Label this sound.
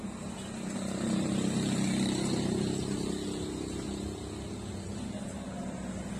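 vehicle engine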